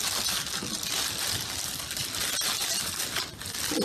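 Plastic crinkling and rustling from disposable plastic gloves and a plastic drop sheet as gloved hands handle a squeeze bottle of tie-dye.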